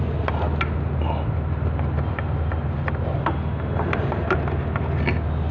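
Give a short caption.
Scattered sharp clicks and light knocks of a metal front-sprocket cover being worked loose and lifted off a Bajaj Pulsar 150 engine case.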